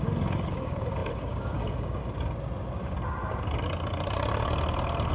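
Diesel engines of MTZ Belarus tractors running steadily under load as they try to pull a stuck, loaded sugarcane trolley, with people's voices mixed in during the second half.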